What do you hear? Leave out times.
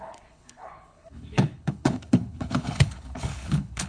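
Clear plastic fridge crisper drawer and plastic-bagged vegetables being handled, with rustling and light knocks.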